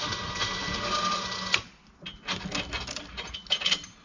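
A steady mechanical whirring for about a second and a half that stops with a clack, then an irregular string of metallic clicks and clinks from the log arch's chain and rigging.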